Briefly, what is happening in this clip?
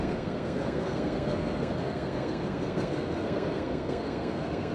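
An elevated subway train running on the steel el structure overhead: a steady, loud noise of wheels on track.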